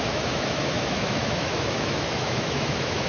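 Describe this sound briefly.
Steady, even rush of a river and waterfall running high, swollen by rain.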